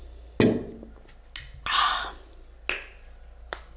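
An aluminium drink can set down on a table: a sharp knock about two-thirds of half a second in, the loudest sound, then a couple of lighter clicks about a second and two seconds later, with a short breathy sound between them.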